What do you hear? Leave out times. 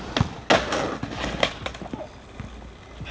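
Skateboard wheels rolling on concrete, broken by sharp clacks of the board.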